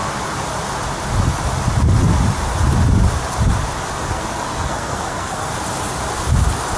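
Outdoor background hiss with a few short, low rumbles of wind buffeting the microphone: a cluster about one to three and a half seconds in and one more near the end.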